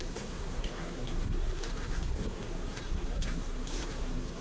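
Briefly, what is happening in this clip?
Close-up eating sounds: crackers being chewed and crunched, with scattered small clicks and taps.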